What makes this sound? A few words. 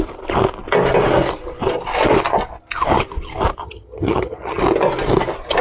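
ice chewing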